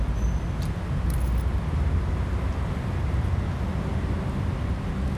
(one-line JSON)
{"title": "Ln., Yongheng Rd., Yonghe Dist. - Sell ice cream", "date": "2011-06-08 19:08:00", "description": "Sell ice cream\nZoom H4n+ Rode NT4", "latitude": "25.00", "longitude": "121.52", "altitude": "20", "timezone": "Asia/Taipei"}